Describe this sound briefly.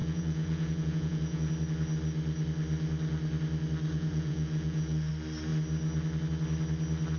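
Multirotor drone's electric motors and propellers running in flight: a loud, steady buzzing hum, heard close up from the camera mounted on the craft.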